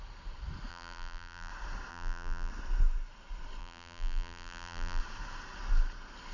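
Wind buffeting the microphone in uneven gusts, loudest about three and six seconds in, over the steady wash of small waves breaking on the beach.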